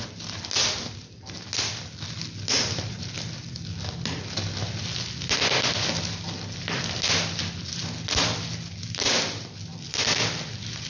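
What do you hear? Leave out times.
Bubble wrap squeezed between fingers.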